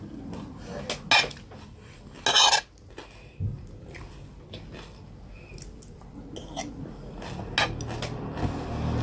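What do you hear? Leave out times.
Close-up eating sounds: a metal spoon clinking and scraping against a plate of jollof rice, salad and chicken, with chewing and crunching in between. A few sharp clinks stand out.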